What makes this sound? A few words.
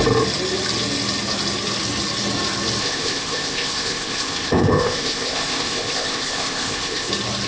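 water tap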